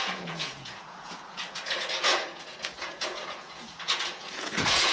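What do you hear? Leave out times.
Aluminium extension ladder clattering and clanking as it is handled and stood up against a wall, in several separate rattles with small clicks between.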